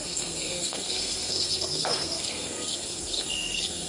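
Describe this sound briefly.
Open-air ambience with faint bird chirps and high trills.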